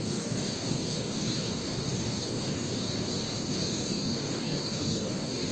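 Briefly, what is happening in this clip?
Steady insect chirring over a constant low outdoor background noise.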